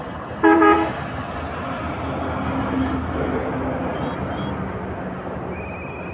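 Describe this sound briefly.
Road traffic running past.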